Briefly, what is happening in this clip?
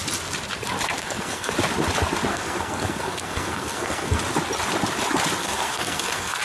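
Labrador puppies' paws clattering over river pebbles and splashing through shallow water, with many small clicks of stones.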